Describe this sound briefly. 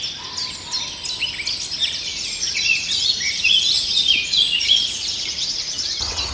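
Several songbirds singing at once: many short, high chirps and trills overlapping without a break.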